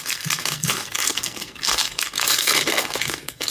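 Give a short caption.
Foil wrapper of a 2022 Panini Mosaic Baseball hobby pack being torn open and crinkled by gloved hands.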